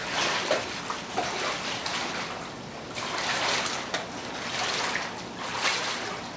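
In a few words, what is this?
water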